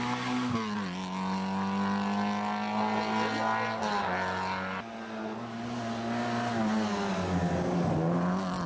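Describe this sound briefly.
Peugeot 106 rally car's four-cylinder engine revving hard at high rpm as it passes, the pitch dipping and rising again as the driver lifts and changes gear for the corners.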